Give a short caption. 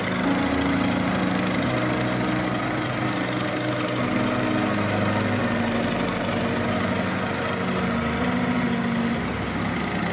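Briggs & Stratton four-stroke engine of a walk-behind flail mulcher running steadily.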